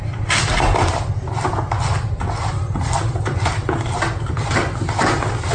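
A fin key turning a screw in a surfboard fin box: a run of irregular small clicks and scrapes, a few a second, starting about half a second in, over a steady low hum.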